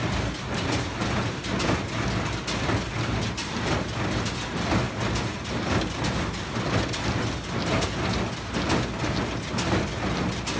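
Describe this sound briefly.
New Holland small square baler and its tractor running: a steady engine drone under the clatter of the baler's mechanism, pulsing at a regular beat.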